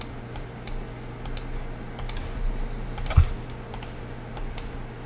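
Computer keyboard and mouse clicks: about a dozen sharp, irregularly spaced clicks while a lineup-optimiser dialog is worked, with a faint low hum beneath and one dull thump about three seconds in.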